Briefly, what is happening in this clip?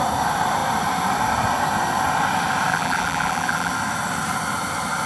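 Water from a pipeline hydrostatic test being released under pressure as a high spray, giving a steady rushing hiss with an uneven low rumble beneath.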